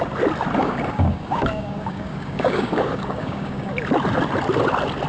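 Kayak paddle strokes: the blades dipping and water dripping and splashing against the kayak's hull in short irregular splashes, over a steady low hum.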